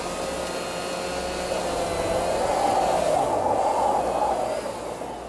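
Chainsaw running up to speed and cutting, loudest around two and a half to three and a half seconds in, then easing off near the end.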